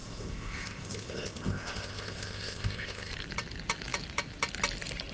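Milk tea (chai) poured in a thin stream from a height into ceramic cups, a steady splashing fill that froths the tea. From about two-thirds of the way in, a run of sharp clinks sounds over the pouring.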